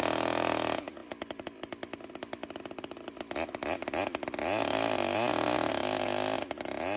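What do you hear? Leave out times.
Husqvarna 266XP two-stroke chainsaw, fitted with a homemade expansion-chamber pipe, cutting through a log at full throttle.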